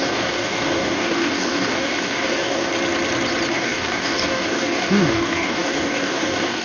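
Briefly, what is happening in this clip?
Singer 319W zigzag sewing machine running steadily at speed, stitching a pattern cam combined with the chevron lever.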